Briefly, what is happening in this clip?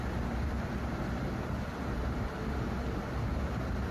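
Steady low rumbling noise with no speech and no distinct events.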